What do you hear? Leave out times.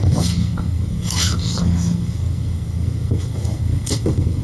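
Washi-tape stamp pieces being handled and pressed onto a paper notebook page: soft paper rustles and scattered light clicks and taps.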